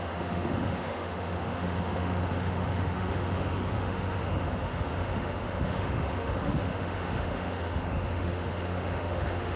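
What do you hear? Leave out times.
Caterpillar D6R2 crawler bulldozer's diesel engine running steadily under load as it pushes dirt, with occasional sharp clanks and knocks.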